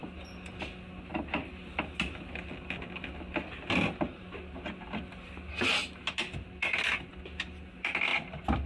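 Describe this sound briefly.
Scattered clicks and knocks of a screwdriver on screws and of hard plastic parts being worked loose, as a refrigerator's damper and air-duct housing is unscrewed and taken out. A steady low hum runs underneath.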